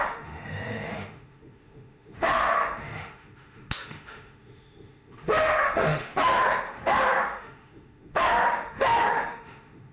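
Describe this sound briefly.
Yellow Labrador retriever barking repeatedly in short, loud barks.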